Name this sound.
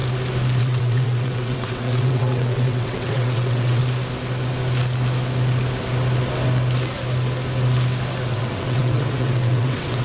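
fountain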